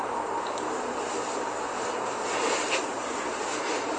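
A steady rushing noise with a faint constant tone in it, and a couple of soft short sounds about three seconds in.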